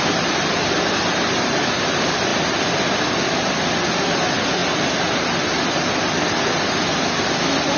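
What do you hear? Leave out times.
A broad, low waterfall about 4–5 m high and the white-water rapids below it, its water rushing steadily over the rocks.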